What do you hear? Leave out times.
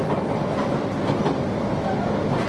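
Electric commuter train running, heard from inside the car: a steady rumble of wheels on rail with a constant hum.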